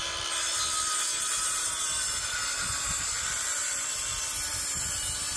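Craftsman CMCS551B 20-volt brushless 7-1/4-inch cordless circular saw with a 24-tooth blade ripping through a 2x4. The motor whine rises as it spins up right at the start, then the blade cuts the wood with a loud, steady noise.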